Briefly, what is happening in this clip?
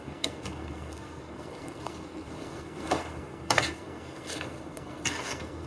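Steel spatula stirring and scraping idli fry in a pan, with a few sharp clinks of metal on the pan.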